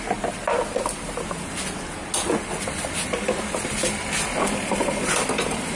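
Scattered clicks and knocks of hand-worked metal parts and tools on a motorcycle's rear wheel hub, irregular, with one sharp knock about three-quarters of half a second in.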